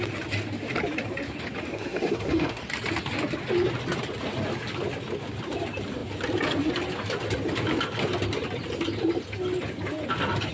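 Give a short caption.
A loft full of domestic pigeons cooing together in a steady overlapping murmur, with scattered wing flaps and sharp clicks among them.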